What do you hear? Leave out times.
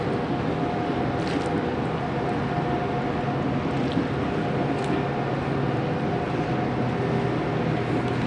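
Motorboat engine running steadily over wind and water noise.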